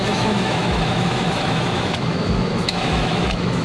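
Self-serve soda fountain dispensing carbonated soda into a large foam cup over ice: a steady rush of pouring, fizzing liquid, with a couple of light clicks.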